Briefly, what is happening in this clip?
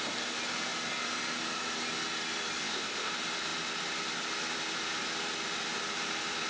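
Okuma Multus B300 CNC lathe's live-tool spindle running at 2,500 RPM: a steady machine hum of several held tones over an even hiss.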